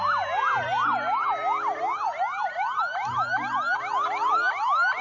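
Several ambulance sirens sounding together: a fast sweep up and down about three times a second over a slower, gradually falling wail.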